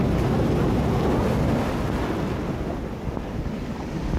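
Ocean surf breaking and washing over shoreline rocks, louder in the first couple of seconds and easing after, with wind buffeting the microphone.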